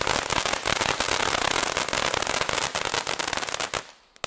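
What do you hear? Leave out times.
Weco Monsterfontäne fountain battery burning: a steady spray hiss thick with fine crackling. It is loud for the first moment, drops to a quieter hiss.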